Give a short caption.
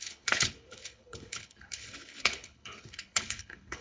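A spatula mixing seasoned boiled sweet potato cubes on a stainless steel plate.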